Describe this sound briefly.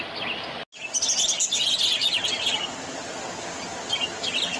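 A flock of budgerigars chattering and chirping constantly and loudly, many birds calling over one another in a dense mix of short squeaky calls.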